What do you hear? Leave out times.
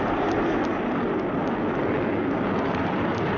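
Jet airplane engines, a loud steady rushing noise.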